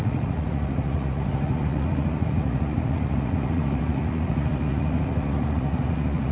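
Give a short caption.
Motorboat engine running steadily at constant speed, a loud, even low drone with a steady hum.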